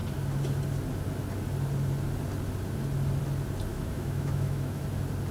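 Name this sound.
hum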